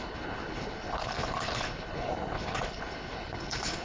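Typing on a computer keyboard: a handful of separate keystrokes in irregular groups, entering a short file name.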